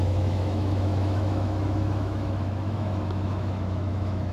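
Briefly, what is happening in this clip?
Road traffic on a highway: a steady low engine drone with tyre and road noise.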